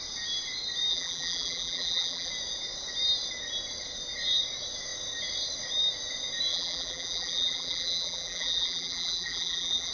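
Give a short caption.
Chorus of crickets and other night insects: several steady, shrill trills layered at different high pitches, pulsing rapidly throughout.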